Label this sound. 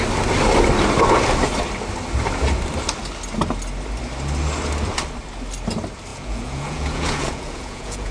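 Jeep engine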